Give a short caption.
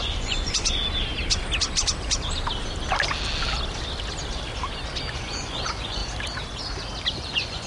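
Wild birds calling and singing, a long run of short chirps and quick trills, over a faint low rumble.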